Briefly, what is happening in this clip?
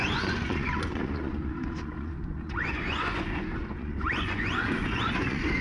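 Electric RC monster truck on a 3S battery driving hard over dirt.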